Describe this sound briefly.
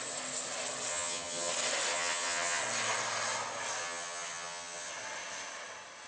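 ATR 72-500 turboprop on its takeoff roll at takeoff power: six-bladed propeller drone under a high steady turbine whine.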